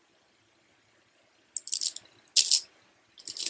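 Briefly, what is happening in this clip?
Small clicks and ticks of a green bead necklace and its metal ball clasp being handled, the beads knocking together.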